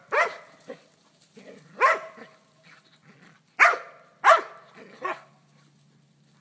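American pit bull terrier barking: five loud barks with softer ones in between, stopping about five seconds in. It is play barking, meant to goad a pony into a game of chase.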